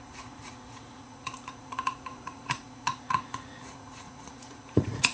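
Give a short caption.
Scattered, irregular clicks and taps of small plastic and metal parts: a small screwdriver working screws and the plastic housing and circuit boards of a security camera being handled and pried apart. Beneath them runs a faint steady hum.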